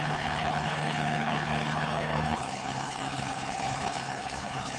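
Engine of a 250 hp Super Série pulling tractor running steadily at low revs. Its tone shifts abruptly about two and a half seconds in.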